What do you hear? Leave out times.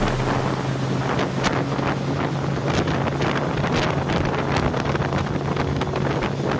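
Evinrude Fastwin outboard, a twin-cylinder two-stroke, running at a steady speed under way in an inflatable boat, with wind buffeting the microphone.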